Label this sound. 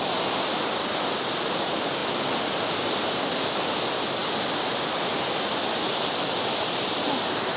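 waterfall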